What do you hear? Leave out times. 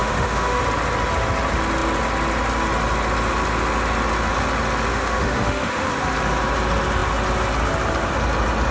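Caterpillar IT28B wheel loader's Cat 3204 four-cylinder diesel running steadily with a low, even rumble.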